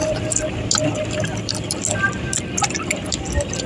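Soft drips of water and small irregular clicks as a fishing handline is pulled in by hand over the side of a wooden outrigger canoe.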